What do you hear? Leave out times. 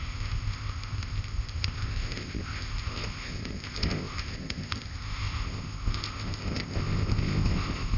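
Wind buffeting the camera microphone: a steady low rumble with a few faint clicks.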